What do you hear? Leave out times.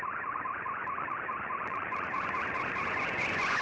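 Shortwave radio signal carrying an Fldigi MFSK picture transmission: a warbling tone sweeping rapidly and repeatedly up and down over band hiss, the data sound of an image being sent line by line.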